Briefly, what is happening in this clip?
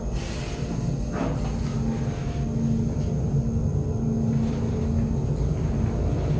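KONE EcoDisc gearless traction lift car travelling down between floors, heard from inside the car: a steady low hum and rumble of the ride.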